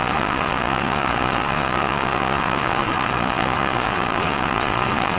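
Room tone: a steady low hum and faint hiss, with faint regular ticking.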